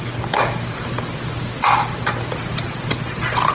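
A few sharp clicks and taps, about four spread unevenly and loudest just before the middle, from a table knife knocking against food packaging while a bagel is spread with cream cheese. A low steady hum runs underneath.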